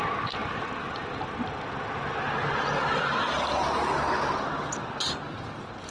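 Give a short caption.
Two vehicles passing on the road alongside, their tyre noise swelling and fading.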